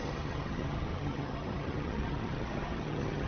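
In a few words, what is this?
train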